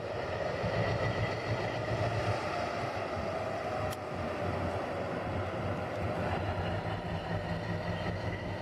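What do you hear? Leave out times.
Class 60 diesel locomotive working under power as it passes, its eight-cylinder Mirrlees engine loud and steady.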